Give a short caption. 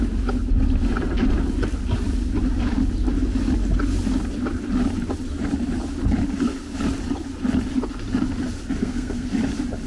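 Horses chewing hay, a continuous crunching and rustling of dry stems with a low rumble underneath.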